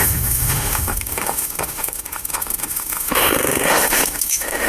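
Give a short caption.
Mountain bike rolling along a leaf-covered dirt singletrack: a continuous rumble of tyres over dry leaves and dirt, with the bike rattling over bumps.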